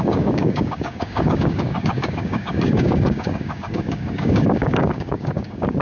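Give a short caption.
Romney, Hythe & Dymchurch Railway 15-inch gauge steam train rolling past, its coaches' wheels clicking over the rail joints as the locomotive draws away. Gusting wind buffets the microphone throughout.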